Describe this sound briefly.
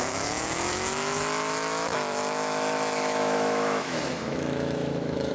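Chevrolet Camaro engine revving hard in a burnout, with the tyres spinning.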